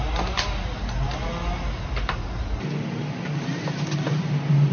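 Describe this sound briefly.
Hand caulking gun being worked along the joists, its trigger and rod clicking in an uneven series as a bead of subfloor construction adhesive is pushed out.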